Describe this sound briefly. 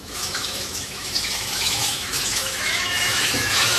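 Kitchen tap running into a plastic basin in the sink while raw chicken pieces are rinsed by hand, with splashing.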